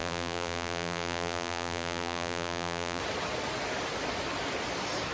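Flowing stream water, a steady even rush.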